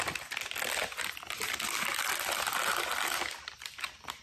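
Plastic wrapper of a packaged Quest Bake Shop muffin crinkling as it is pulled open by hand. The crackling is dense for the first three seconds or so and dies away near the end.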